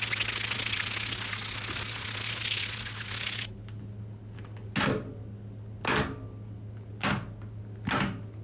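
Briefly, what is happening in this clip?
Schaublin 22 milling machine under power on its first run: a steady electric hum throughout.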